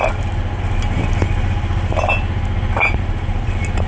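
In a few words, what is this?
clinking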